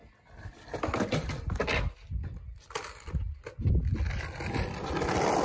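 Skateboard wheels rolling over the concrete of an empty swimming-pool bowl, the rolling rumble building over the last two seconds.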